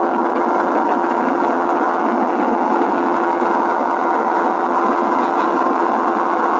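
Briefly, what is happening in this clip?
Model train running along the track: steady whirring and rolling of the wheels and drive.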